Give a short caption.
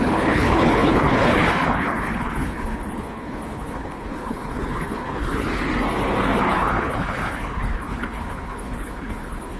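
Cars driving past on a city avenue, their tyre and engine noise swelling and fading away.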